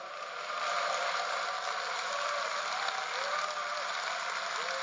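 Large hall audience applauding, the clapping swelling over the first second and then holding steady.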